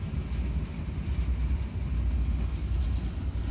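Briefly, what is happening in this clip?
A low, steady rumble with a slightly wavering level and no clear strokes or tones.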